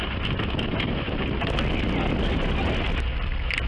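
Fishing boat's engine running with a steady low hum, under heavy wind noise buffeting the microphone.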